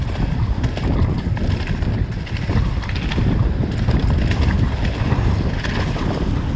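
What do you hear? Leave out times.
Wind buffeting the microphone of a camera riding down a trail on a downhill mountain bike, a steady low rush with scattered knocks and rattles from the bike over the ground.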